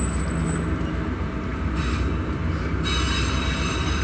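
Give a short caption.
Freight train cars rolling past with a steady low rumble of wheels on rail.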